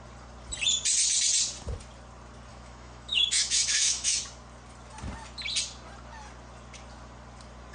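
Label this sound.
budgerigar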